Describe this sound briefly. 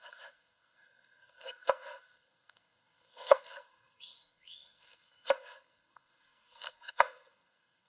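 Large knife chopping lemongrass stalks and a pale root on a wooden cutting board: a quick run of about a dozen chops.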